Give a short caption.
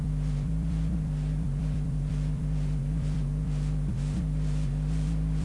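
Steady electrical hum.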